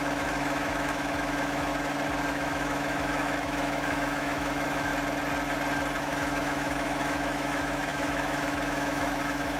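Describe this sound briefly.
Milling machine running with its face mill cutting across a metal workpiece, a steady machine hum.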